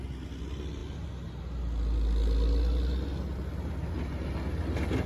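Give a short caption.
Diesel engines of snow-clearing machines running.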